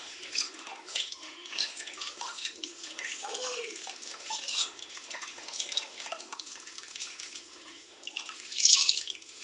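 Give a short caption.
Kitchen tap running into a basin of water while hands scrub and rinse tripe, with uneven sloshing and splashing.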